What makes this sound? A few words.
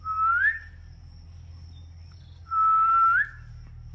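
whistle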